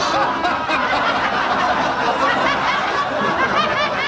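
A crowd of many people laughing and chattering at once. It starts suddenly after a moment of silence and holds at a steady level.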